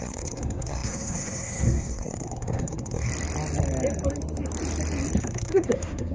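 Daiwa Caldia LT spinning reel being cranked to retrieve a jig, its gears turning steadily, over a faint steady low hum.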